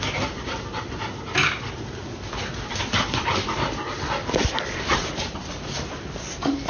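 Puppy panting, with faint scattered clicks and one sharp click a little past halfway.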